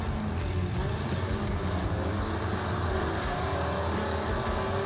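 Several demolition derby cars' engines running and revving together, loud and steady, their pitch wavering up and down as the cars manoeuvre.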